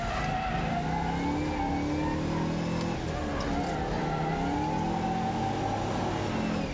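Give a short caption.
A Nissan S13's engine heard from inside the cabin while drifting on track, its revs rising and falling over and over under hard throttle, with tyre squeal.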